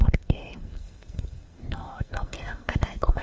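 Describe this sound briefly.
A woman whispering in Spanish, in short phrases with pauses.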